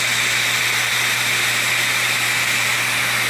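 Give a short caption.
Steady airy whoosh with a low hum from the laser tattoo-removal equipment and its cold-air skin cooler blowing through a hose.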